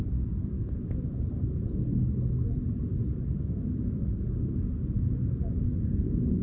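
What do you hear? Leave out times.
A low, steady rumble with a thin, steady high-pitched whine above it.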